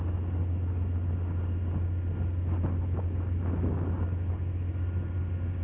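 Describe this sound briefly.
Steady deep rumble of a ship's engine, with surges of wind and rushing water over it.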